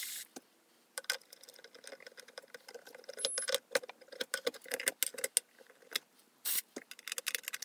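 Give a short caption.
Small scattered clicks, clinks and rattles of glass vacuum tubes and metal tube shields being worked in and out of their sockets on a Fender Vibro Champ amplifier chassis while the sockets are cleaned.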